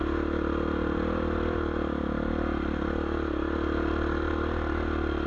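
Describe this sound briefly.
Dirt bike engine running under steady throttle while climbing a rocky single-track trail, with the bike rattling over stones.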